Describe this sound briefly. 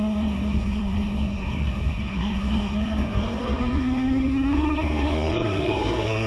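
BMW S1000RR inline-four engine at speed on a track, heard from on the bike: it climbs in pitch, eases off through a corner.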